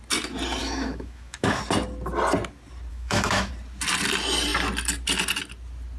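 Quilted fabric and binding being handled and pushed into place: bursts of rustling with a few sharp clicks of small hard objects.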